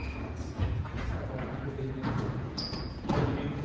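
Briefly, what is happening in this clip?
Basketballs bouncing on a hardwood gym floor with short sneaker squeaks, echoing through a large gymnasium.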